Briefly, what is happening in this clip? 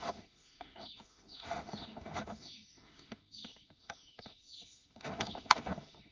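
Knife point scraping and clicking against a hard plastic chlorine-tablet dispenser as holes are pierced in it: irregular scrapes with sharp clicks.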